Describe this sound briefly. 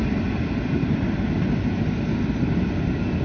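Open freight wagons of a works train rolling slowly past: a steady low rumble of wheels on rail.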